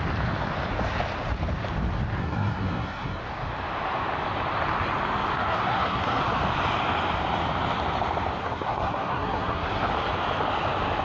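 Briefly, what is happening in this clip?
Jet airliner engines running at a distance across the airport.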